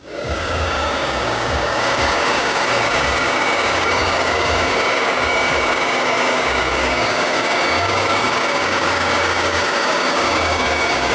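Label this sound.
hair dryer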